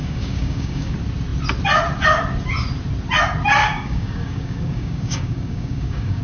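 A dog barking: two pairs of short barks about a second and a half apart, over a steady low hum.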